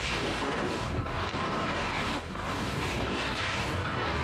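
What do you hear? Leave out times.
Wind rushing over the camera microphone and skis hissing through powder snow on a fast steep descent, swelling and easing with the turns.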